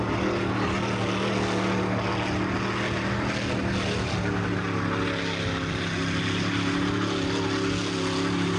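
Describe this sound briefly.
Formula off-road (torfæra) buggy's engine running hard under load on a hill climb, its pitch rising and falling with the throttle.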